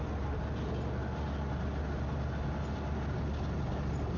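Turbo-diesel pickup engine running hard and steady, loud and unbroken with a heavy low rumble, as during a sled pull in the 2.6-inch-turbo diesel truck class.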